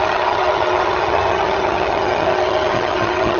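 Arena goal horn sounding a steady chord of several held tones, signalling a goal, over a cheering crowd.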